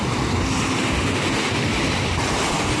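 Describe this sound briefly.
Small sea waves breaking and washing up the beach, a steady rushing surf, with wind rumbling on the microphone.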